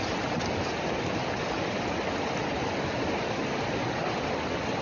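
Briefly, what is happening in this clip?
Shallow rocky mountain stream running over stones: a steady rushing wash of water.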